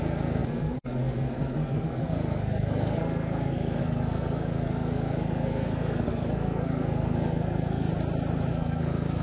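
Westwood S1300 ride-on mower's petrol engine running steadily and loud as the mower drives along. The sound cuts out for an instant about a second in.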